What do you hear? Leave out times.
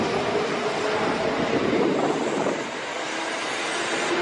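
Kintetsu electric trains moving through a station at close range: wheels running on the rails.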